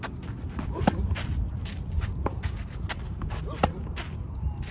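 Tennis ball struck by rackets in a baseline rally: three sharp hits about a second and a half apart, the loudest about a second in and again near four seconds in. Between them, footsteps scuffing and sliding on the clay court.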